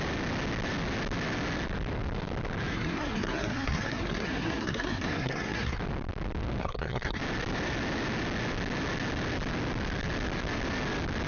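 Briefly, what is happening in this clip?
Loud, steady road and engine noise of a car at highway speed, picked up by a dashcam microphone, with a constant high whine on top.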